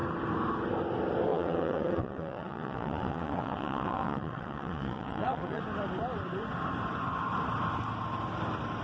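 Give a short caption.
Road traffic on a multi-lane road: cars passing one after another, a steady rush of engines and tyres.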